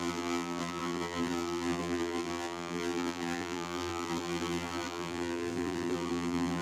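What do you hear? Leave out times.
Yamaha WR250R's 250 cc single-cylinder four-stroke engine running continuously at low revs on a trail ride, the revs rising and falling as the throttle is worked.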